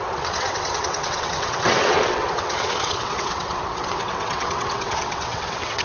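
Airsoft guns firing in rapid bursts of clicks, over rustling and handling noise as the camera is moved quickly through the woods; a louder thump comes about one and a half seconds in.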